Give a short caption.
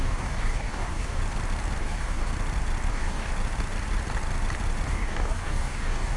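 Wind buffeting the built-in microphone of a MiniDVC Molly MD80 mini camera hanging from a balloon: a steady, deep rumbling rush.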